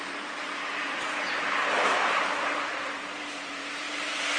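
Road traffic passing on a busy highway: a vehicle swells past about two seconds in and another near the end, over a steady low hum.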